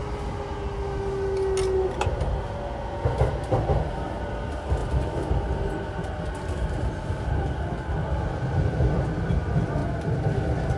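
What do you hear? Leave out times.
Running noise of a JR E233-7000 series electric train's motor car, heard from inside: a steady rumble of wheels on rail with a motor whine that falls in pitch as the train slows. A few sharp clacks come over rail joints.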